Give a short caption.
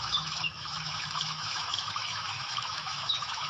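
Small birds chirping over a steady rushing, water-like background.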